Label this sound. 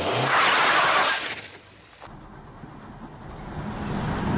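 car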